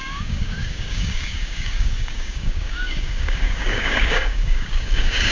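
Snowboard riding: wind buffeting the following rider's camera microphone in a steady low rumble, with snowboard edges scraping and hissing over snow, loudest about four seconds in and again near the end.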